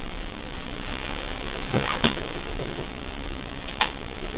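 A few light clicks from the woofer's frame and tools being handled on the workbench: two close together about halfway through and one more near the end, over faint steady hiss.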